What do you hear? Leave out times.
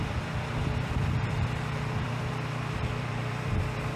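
Heavy-haul truck's diesel engine running steadily at low revs.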